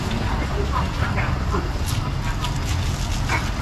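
Busy street-market background: a steady low rumble with faint, scattered voices of people nearby. A woman's voice starts speaking just before the end.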